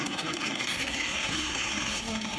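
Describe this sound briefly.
Prowler 55 lb thrust electric trolling motor running with a loud, steady hum under a rough, buzzing mechanical noise.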